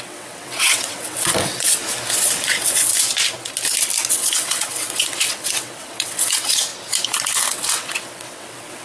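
Aluminum foil tape being cut with scissors and handled: irregular crisp snips, crinkles and ticks, with one heavier knock about a second in, and the tape's backing being peeled off.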